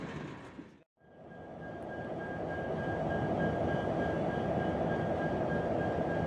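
Freight train tank cars rolling past, fading out at a short break. Then a steady diesel locomotive rumble with a thin, steady high whine.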